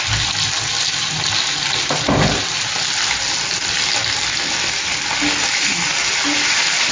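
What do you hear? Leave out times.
Freshly added sliced onions sizzling steadily in hot oil in a black iron kadai, stirred with a steel spatula that knocks against the pan a few times.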